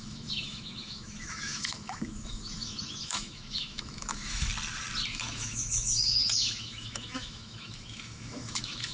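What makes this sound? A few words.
water splash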